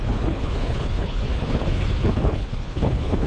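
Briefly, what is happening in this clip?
Wind buffeting the microphone of a camera moving along with cyclists, a loud, steady rumble with irregular gusts.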